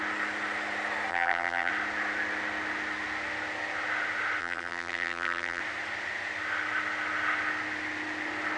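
Night-time swamp ambience: a steady, even chorus with a low constant drone beneath it. No distinct howl or scream stands out.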